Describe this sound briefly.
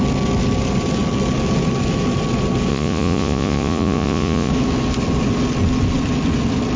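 Steady engine and road noise heard from inside the cab of a 2018 Ram diesel pickup towing a heavy fifth-wheel camper at highway speed.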